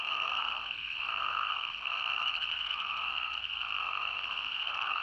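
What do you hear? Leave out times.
A chorus of spadefoot toads calling.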